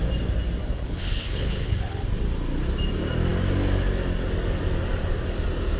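Motorcycle engine running slowly in a traffic jam, surrounded by the engines of other vehicles, with a short hiss about a second in.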